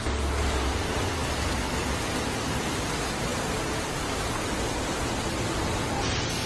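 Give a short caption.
Steady, dense rush of heavy rain and floodwater running in a street, with a low hum underneath.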